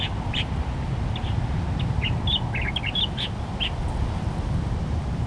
Birdsong, In windbreaks, The weather is very hot
Zoom H2n MS +XY
Taitung County, Taiwan, 5 September 2014